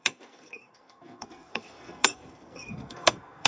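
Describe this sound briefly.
Lump hammer striking a steel stonemason's chisel, cutting damaged bricks and old mortar joints out of a brick wall: a run of sharp strikes at an uneven pace, with duller knocks between blows.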